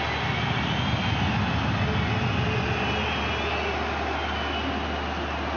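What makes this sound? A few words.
referee whistle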